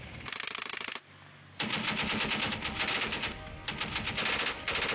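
Boat-mounted heavy machine gun firing in rapid bursts: a short burst about half a second in, then after a brief pause, longer, louder bursts from about two seconds in.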